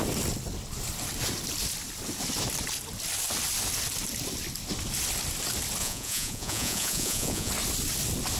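Wind buffeting the microphone over the rush and splash of the bow wave as an Oz Goose sailing dinghy's hull cuts through choppy water at speed, with the hiss of spray surging every few seconds.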